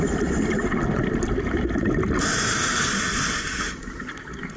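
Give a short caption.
Scuba diver breathing through a regulator underwater.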